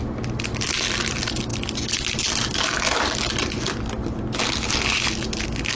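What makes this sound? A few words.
foil wrapper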